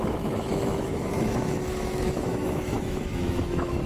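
Engine of a radio-controlled aerobatic model airplane droning steadily overhead, its pitch sagging slightly lower, with wind buffeting the microphone.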